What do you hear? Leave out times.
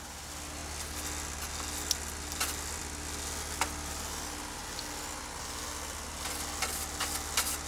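Heat pump outdoor unit running in cooling mode, its compressor and condenser fan giving a steady hum. The unit is being charged with R-410A because its superheat is high from a low charge.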